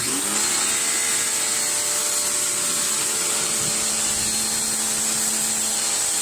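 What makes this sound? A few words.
pressure washer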